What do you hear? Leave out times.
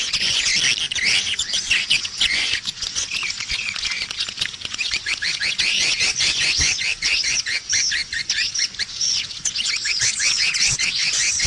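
Swiftlet lure call recording: a continuous high-pitched twittering of many swiftlets made of rapid short chirps and clicks. This is the 'outside' call that swiftlet-house keepers play to draw swiftlets in.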